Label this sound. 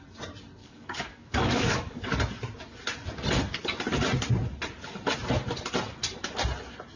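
knocks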